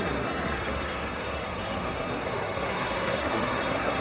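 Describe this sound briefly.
Farm tractors driving past in a convoy, their diesel engines running with a steady low drone and tyre and road noise.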